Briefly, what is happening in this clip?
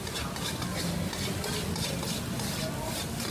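Metal spatula scraping and clinking against a wok as noodles are stir-fried, with the food sizzling underneath.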